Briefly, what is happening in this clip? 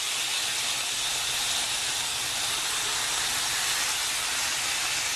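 Ground beef burger patties sizzling on a hot electric grill plate: a steady, dense frying hiss.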